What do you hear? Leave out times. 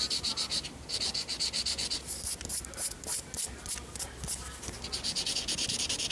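Blue felt-tip marker scribbling back and forth on paper: faint, quick scratchy strokes that come in spells with short pauses.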